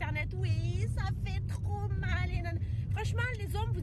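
A woman talking over the steady low rumble of a moving car heard from inside the cabin.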